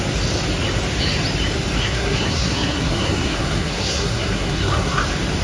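Scattered short bird calls over a steady background noise, with a couple of lower notes about four and a half seconds in.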